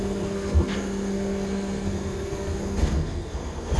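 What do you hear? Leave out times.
Steady mechanical hum with a low rumble, from running machinery, broken by several short knocks and rustles as clothes in the bin are handled.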